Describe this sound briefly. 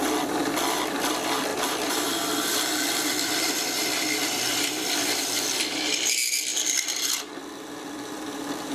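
Benchtop drill press running.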